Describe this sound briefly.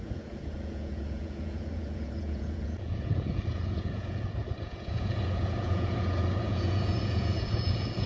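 BNSF diesel locomotives hauling a loaded coal train approach on a curve, their engines rumbling steadily and growing louder.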